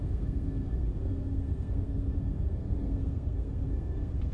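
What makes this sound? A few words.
jet airliner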